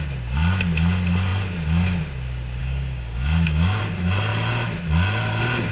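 Jeep Cherokee XJ engine revving up and dropping back several times as the driver works the throttle, trying to climb a snowy rock ledge without getting over it.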